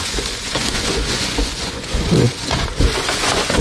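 Thin plastic shopping bag rustling and crinkling as it is handled and pulled out of a cardboard box, with a few light knocks in the second half.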